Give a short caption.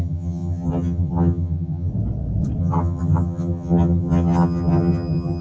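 Cabin noise of a 71-911 tram running.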